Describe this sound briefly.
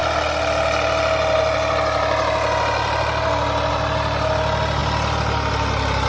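Massey Ferguson 260 tractor's turbo diesel engine running steadily under load while pulling a disc harrow.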